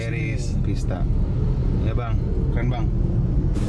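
Steady low engine and road rumble of a car heard from inside its cabin, with people's voices talking now and then over it. A brief rush of noise comes near the end.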